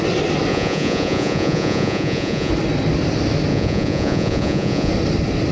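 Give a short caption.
Jet engines of a Boeing 747-400 running steadily at taxi power, an even roar with a faint high whine on top.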